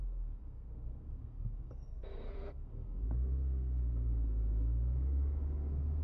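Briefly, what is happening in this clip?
Car's engine and road noise heard from inside the cabin in stop-and-go traffic.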